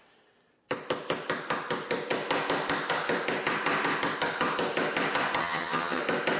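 Quick, light metal-on-metal taps, about five a second with a ringing note, starting about half a second in: tapping the Model T transmission's driven gear down onto its two hub keys to start it on.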